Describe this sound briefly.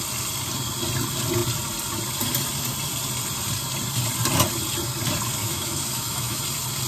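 Kitchen tap running steadily into a sink during hand dishwashing, with a few clinks of dishes and utensils.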